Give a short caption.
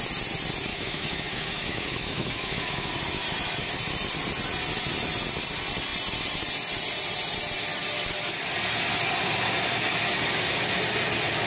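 Band sawmill cutting through a weathered teak log: the motor and steel band blade run steadily under load.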